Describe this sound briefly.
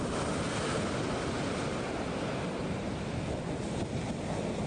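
Ocean surf washing onto a sandy beach, mixed with wind buffeting the microphone.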